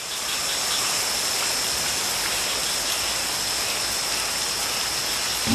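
Steady heavy rain, a dense even hiss that fades in at the start. Right at the end it cuts to a running vehicle engine and voices.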